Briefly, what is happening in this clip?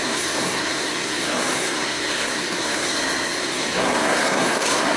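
Gas torch hissing as it heats a steel rivet.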